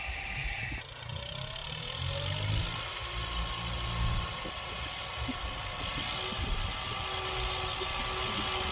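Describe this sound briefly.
Kubota 21 hp mini tractor's diesel engine running steadily while pulling a seed drill through tilled soil.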